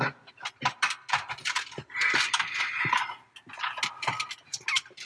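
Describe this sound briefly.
2018 Chevy Silverado centre-stack plastic trim panel, carrying the touchscreen and climate controls, being fitted back into the dash. It makes a rapid run of sharp plastic clicks and knocks, with creaking and scraping between them, as it is worked into place.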